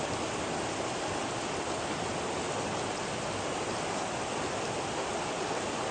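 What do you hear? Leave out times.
Fast river rushing steadily over rocks and through small rapids.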